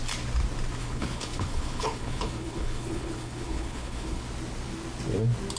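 Light scattered clicks and taps of a trading card in a rigid plastic toploader being handled, over a steady low hum. A short low sound comes near the end.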